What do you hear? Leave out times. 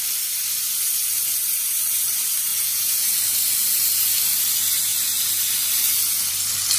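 A beef steak searing in a hot de Buyer Carbone Plus 28 cm carbon steel frying pan.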